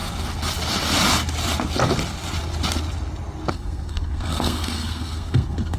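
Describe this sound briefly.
Irregular knocks and clicks with rustling and crinkling in between, over a low steady hum.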